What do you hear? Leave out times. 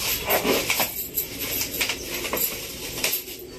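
Plastic bubble-wrap packaging rustling and crinkling as a parcel is handled and unwrapped, with many short crackles.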